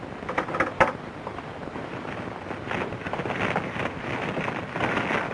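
Shuffling footsteps and clinking of ball-and-chain leg irons, over the hiss of an old film soundtrack. A few sharp clicks come about half a second in, and a busier clatter starts about two and a half seconds in.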